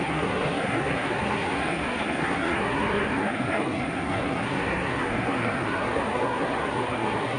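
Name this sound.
jet airliner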